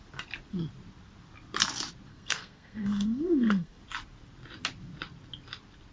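Mouth sounds of eating by hand: faint chewing, crunching and lip smacks, with a hummed "mmm" of enjoyment about two and a half seconds in that rises and falls in pitch.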